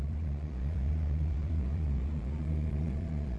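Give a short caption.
Moving vehicle heard from inside the cabin at cruising speed: a steady low rumble of engine and road noise.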